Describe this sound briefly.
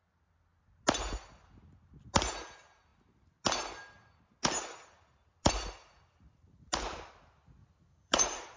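CZ 75 SP-01 pistol firing eleven single shots, each with a short echo.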